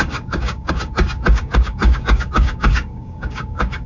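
A small glue brush spreading contact cement onto a leather panel. It makes quick brush strokes, several a second, which ease off and grow fainter about three seconds in.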